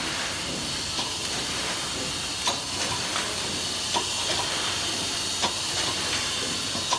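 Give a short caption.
1971 Bobst SP 1260 E autoplaten die-cutting press running.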